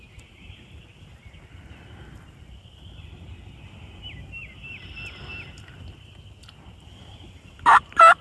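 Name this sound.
turkey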